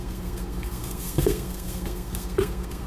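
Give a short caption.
Thick cold-process soap batter plopping from a plastic pitcher into a loaf mold.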